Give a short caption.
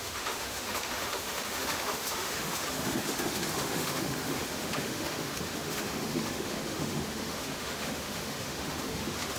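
Steady rain falling on pavement and lawns.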